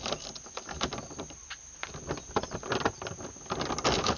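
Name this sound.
leaf litter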